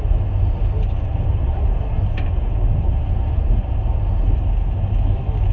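Passenger train running, heard from inside the carriage: a steady low rumble of wheels and coach with no clear rail-joint beat, and a brief faint squeak near the middle.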